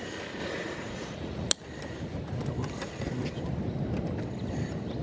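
Rustling and handling of a sprung mattress's coil springs and fabric as its lower section is worked loose, over a steady low rumble. One sharp click stands out about one and a half seconds in.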